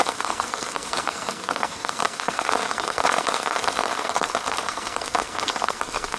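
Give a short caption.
Raindrops ticking irregularly on a tarp shelter.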